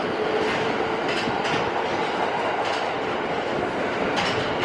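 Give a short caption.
Tokyo Metro Marunouchi Line 2000 series subway train pulling out of a station. Its traction motors give a whine that rises slowly in pitch as it gathers speed, and its wheels click over the rail joints as the cars pass.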